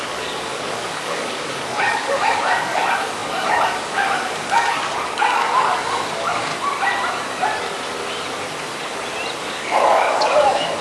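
A dog barking repeatedly in quick runs, pausing briefly and then barking louder near the end.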